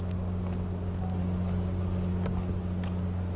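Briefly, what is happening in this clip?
Steady low mechanical hum of an engine or machine running, growing slowly louder, with scattered faint clicks over it.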